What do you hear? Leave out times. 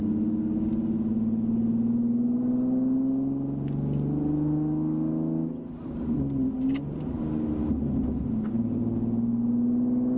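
Nissan 370Z Nismo's 3.7-litre V6, heard from inside the cabin, accelerating through the gears.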